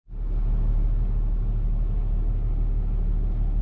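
Semi truck's diesel engine idling, a steady deep rumble heard inside the cab, starting abruptly just after the opening.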